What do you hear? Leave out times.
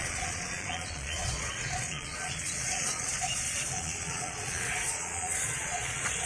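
Outdoor ambience: a steady high-pitched insect drone.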